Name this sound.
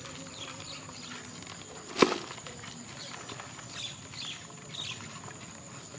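animal call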